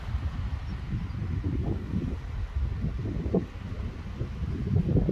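Wind buffeting the microphone outdoors: an uneven low rumble that swells and falls in gusts.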